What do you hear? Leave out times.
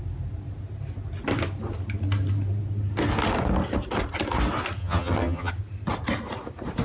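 Cardboard laptop box, its inner tray and paper inserts being handled: scattered rustles and knocks.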